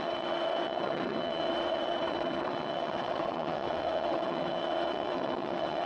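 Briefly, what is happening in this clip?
Electric hand mixer running steadily, its two wire beaters whipping egg whites and sugar in a steel bowl: a constant motor whine over a whirring rush.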